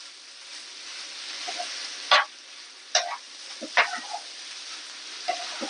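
Food sizzling steadily in a hot pan while it is stirred, with a utensil knocking and scraping against the pan about every second.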